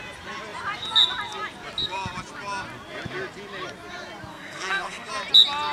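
Children and adults calling out and talking across an open field during a youth soccer game, with brief high-pitched sounds about half a second in and again near the end.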